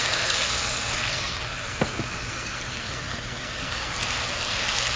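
Shrimp, shishito peppers and garlic sizzling in olive oil in a nonstick frying pan over a gas burner. The sizzle eases a little midway and builds again near the end.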